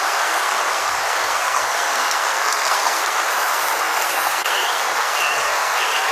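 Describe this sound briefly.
Steady rushing of a river flowing over rocks.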